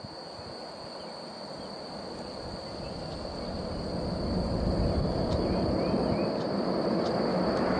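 Twin-engine jet airliner landing, its engine and airflow noise growing steadily louder as it comes in and flares over the runway.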